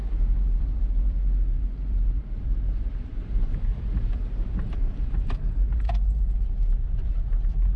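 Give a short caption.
Jeep Wrangler driving slowly along a dirt track, heard from inside the cab: a steady low engine and road rumble, with a few short clicks and rattles from the body and loose items.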